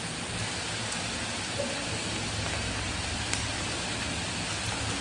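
Onions, chillies and garlic sizzling in hot oil in a frying pan, a steady hiss with a few faint pops as freshly added mustard seeds begin to splutter.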